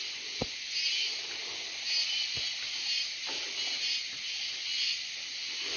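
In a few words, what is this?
cutting torch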